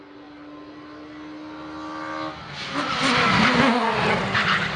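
Rally car engine held at high revs, a steady note growing louder as it approaches, then, about two seconds in, the loud rush of the car passing at full speed, with a few sharp cracks.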